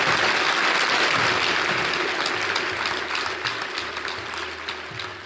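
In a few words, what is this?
applause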